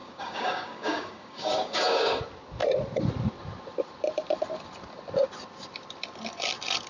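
A large machete chopping and shaving into the husk of a young coconut: irregular chops and cuts, with quick runs of sharp knocks in the second half.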